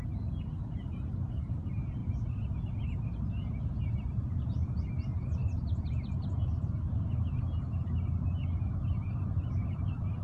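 Several birds chirping and singing over a steady low rumble, with a quick run of high, rapid notes about five to six and a half seconds in.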